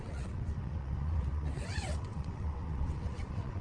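Outdoor ambience: a steady low rumble, with one short rising-and-falling call about halfway through.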